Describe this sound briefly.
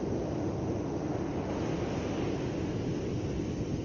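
Rough surf breaking on the beach, mixed with wind buffeting the microphone.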